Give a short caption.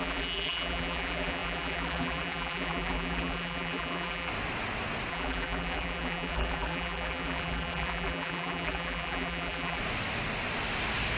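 Heavy rain pouring down steadily on the road.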